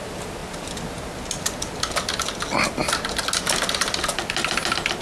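Computer keyboard typing: rapid runs of key clicks starting about one and a half seconds in.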